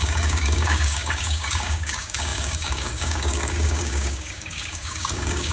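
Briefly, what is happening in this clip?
Kitchen tap running into a plastic basin of leafy greens while a hand swishes and rinses them, with frequent small splashes.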